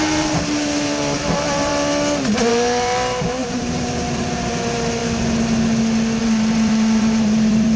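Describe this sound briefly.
Race car engine heard from an in-car camera.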